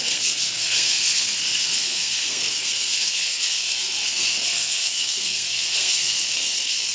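Sheet-metal top of an air cooler being sanded by hand, a steady scratchy rasp in quick, even back-and-forth strokes, several a second: the old surface is being rubbed down before painting. The sanding stops at the end.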